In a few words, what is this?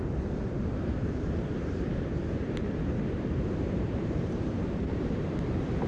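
wind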